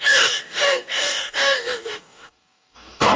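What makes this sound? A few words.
car door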